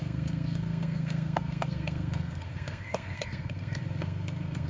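Wooden pestle pounding in a wooden mortar: sharp hollow knocks at an uneven pace, about two a second, as ingredients are crushed. A steady low hum runs underneath.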